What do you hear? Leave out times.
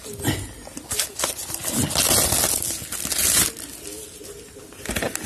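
Plastic wrapping being torn and peeled off a cardboard trading-card box by hand: irregular crinkling with several sharp rips.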